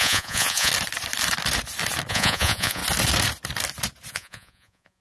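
Paper instruction leaflet rustling and crinkling as it is unfolded and handled, dense for about three and a half seconds, then thinning to a few rustles and stopping.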